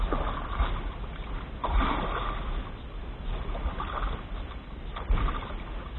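Water lapping and sloshing against the hull of a small outrigger boat, faint and steady, with a few soft knocks.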